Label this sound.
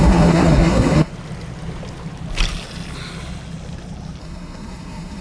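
boat engine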